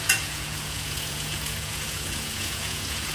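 Chopped yardlong bean pods (bora) sizzling as they fry in mustard oil in a steel kadai, stirred with a spatula, with one sharp clink of the spatula against the pan under half a second in.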